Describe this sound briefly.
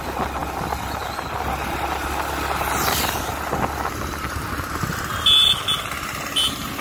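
Moving road vehicle running along a paved road, a steady low engine hum under road and wind noise.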